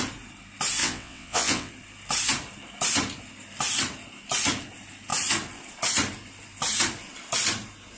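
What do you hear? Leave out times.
Semi-automatic desktop screw capper for trigger spray pump caps running.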